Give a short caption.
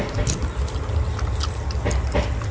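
Someone eating grilled cassava: irregular crisp bites and chewing clicks, over a steady low rumble.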